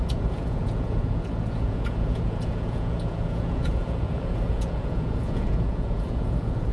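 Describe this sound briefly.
Steady engine drone and tyre and road noise heard from inside the cab of a 1-ton box truck cruising at expressway speed.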